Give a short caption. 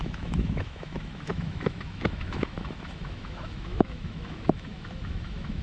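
Scattered footsteps and small knocks from the wicketkeeper moving about on a dirt pitch, over a rumble of wind on the helmet-mounted microphone.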